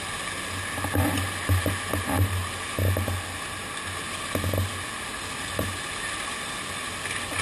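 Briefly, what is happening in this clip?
Low rumble of city street traffic that swells and fades.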